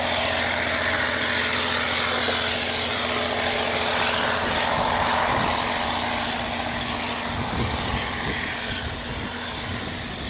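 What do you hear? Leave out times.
Freight train of flatcars rolling past at close range, steel wheels running loudly over the rails.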